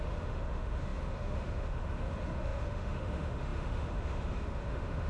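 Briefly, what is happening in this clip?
Volvo semi-truck at highway cruising speed, heard inside the cab: a steady low drone of engine and road noise, with a faint constant whine above it.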